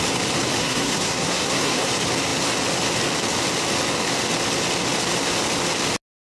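Steady rushing noise of a vehicle driving on a wet road in rain, heard from inside the vehicle. It cuts off abruptly near the end.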